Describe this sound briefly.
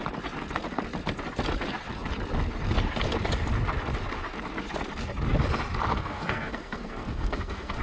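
Mountain bike riding down a rough, rocky trail: tyres crunching over loose stones and the bike rattling and clattering without a break, with wind buffeting the microphone.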